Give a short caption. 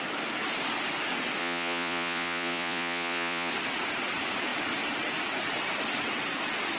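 Brook rushing over and between boulders: a steady, even hiss of flowing water, unbroken throughout.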